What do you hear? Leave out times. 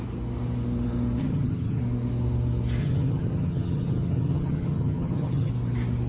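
Steady low hum, with a few faint short high chirps and ticks scattered through it.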